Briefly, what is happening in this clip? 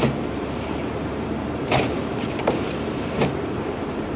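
Car cabin noise while driving on a packed-snow road: a steady rumble of tyres and engine.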